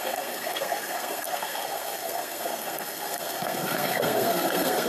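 Underwater sound of a scuba diver's regulator breathing: a steady muffled bubbling hiss that grows louder after the middle, then a sudden loud high hiss of a breath drawn through the regulator near the end.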